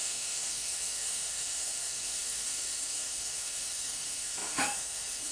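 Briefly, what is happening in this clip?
Vegetables frying in hot oil in an aluminium pressure cooker, a steady sizzle.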